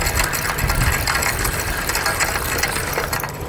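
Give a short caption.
Spinning fishing reel being worked while a hooked mullet is played on a bent rod: a mechanical whirring with many small irregular clicks.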